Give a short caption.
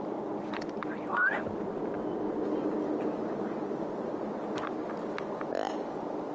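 Deer grunt call blown by a hunter to draw in a whitetail buck.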